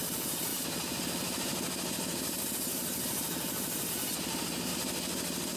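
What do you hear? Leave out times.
Sawmill band resaw slicing a log section into thin boards.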